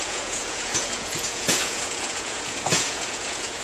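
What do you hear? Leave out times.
Loaded coal hopper cars rolling past on the rails: a steady rumble of steel wheels on track, broken by a few sharp clacks at uneven intervals.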